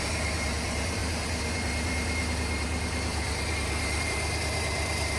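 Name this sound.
truck engine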